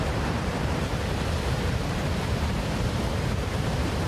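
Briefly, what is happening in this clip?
Floodwater pouring through the open tainter gates of the Lake Conroe Dam spillway into churning whitewater below: a loud, steady rushing.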